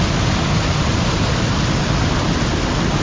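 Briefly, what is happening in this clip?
A small waterfall, some 10 to 15 feet wide, with water pouring over it in a loud, steady rush, running strong after recent rain.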